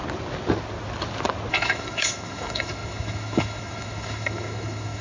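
Scattered light clicks and knocks over a faint low hum, with one sharp, loud click about two seconds in.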